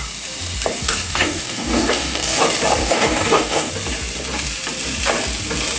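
Diced potatoes and onion sizzling in oil in a stainless steel pot while a wooden spoon stirs and scrapes through them, with scattered clicks of the spoon against the pot.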